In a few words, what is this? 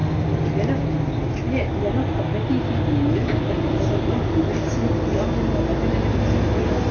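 bus engine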